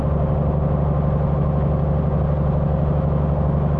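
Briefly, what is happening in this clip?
Semi-truck diesel engine idling steadily, heard through its twin chrome vertical exhaust stacks.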